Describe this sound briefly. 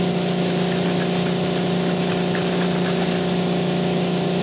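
Steady mechanical hum with a hiss over it, workshop machinery running without a break.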